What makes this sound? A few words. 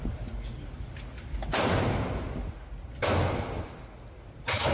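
gunshot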